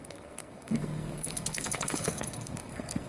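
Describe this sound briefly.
Wood campfire crackling with scattered sharp pops.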